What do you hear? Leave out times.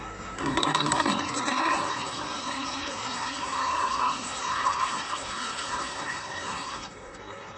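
Wood lathe running while a parting tool cuts into a spinning wood cylinder: a rough scraping hiss that comes in several bouts with short pauses between, the last bout choppy and fluttering.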